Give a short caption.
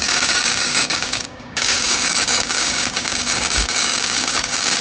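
Wire-feed welder arc crackling steadily as a bead is run on a steel truck bumper.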